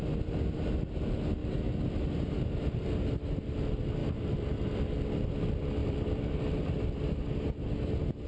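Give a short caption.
Honda Elite 80 scooter's small single-cylinder four-stroke engine running at a steady cruising speed, its note holding level throughout, over a constant rush of wind and road noise.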